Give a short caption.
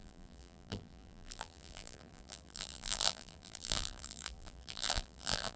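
Trading card pack wrappers being torn open and crinkled, in two spells of tearing and crackling, with small clicks of cards being handled in between.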